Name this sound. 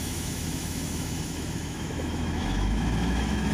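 diesel railcar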